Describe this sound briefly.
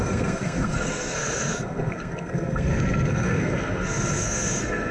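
Scuba diver breathing through a regulator underwater.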